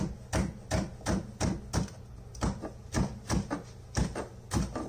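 Chef's knife dicing a green sweet pepper on a wooden cutting board: steady, even knocks of the blade through the pepper onto the board, about two to three a second.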